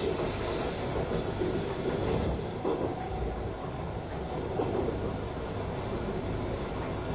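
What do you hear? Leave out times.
Local electric train running on the rails, heard from the driver's cab, with a steady rumble of running noise.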